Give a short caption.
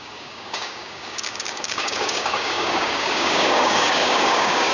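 Hanshin 8000 series electric train passing at speed. Its wheels click over rail joints as it arrives.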